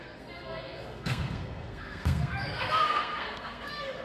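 Two sharp thuds of a volleyball, about a second apart, off hands or the hardwood gym floor, followed by voices of players and spectators.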